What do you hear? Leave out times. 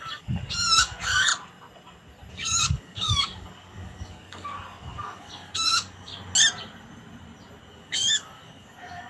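Long-tailed shrike (pentet) calling.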